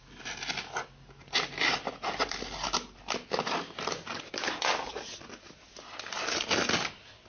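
Scissors snipping through a paper popcorn bag in a run of irregular cuts, with the paper rustling and crinkling as it is handled and pulled open.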